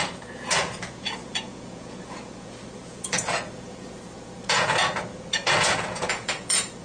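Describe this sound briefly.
Irregular clinks and knocks of cookware: a metal lid lifted off a stainless saucepan and a plate set down on the stovetop.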